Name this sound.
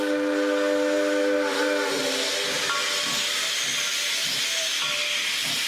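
steam locomotive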